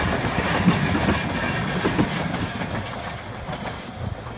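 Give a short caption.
JR Kyushu 305 series electric multiple unit passing.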